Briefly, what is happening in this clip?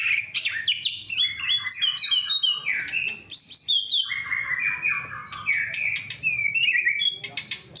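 White-rumped shama (murai batu) singing continuously.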